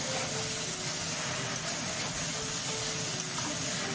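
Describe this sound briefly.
Shredded potatoes sizzling steadily in a hot wok as they are stir-fried and turned with a metal spatula.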